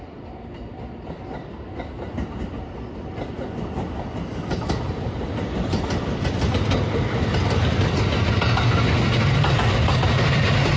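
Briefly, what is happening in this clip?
Rapid Marine Liner electric train approaching, passing close by and moving away.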